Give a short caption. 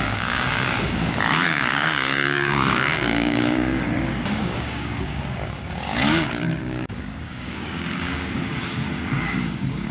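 Motocross dirt bike engines racing, their pitch rising and falling sharply again and again as the riders open and close the throttle.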